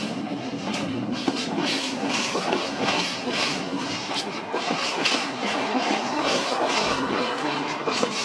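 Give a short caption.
Class 60 diesel locomotive 60018 passing with its engine running, hauling a train of bogie hopper wagons.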